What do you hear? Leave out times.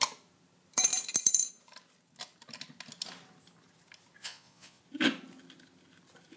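An open-end wrench clicking and clinking against the bolt of an ECM blower motor's steel belly-band strap as it is turned, in a string of irregular sharp clicks. A few heavier knocks come in.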